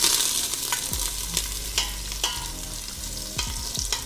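Chopped onion and garlic sizzling in the stainless steel pot of a multicooker on sauté, stirred with a utensil that scrapes along the pot and knocks against it in several sharp clicks.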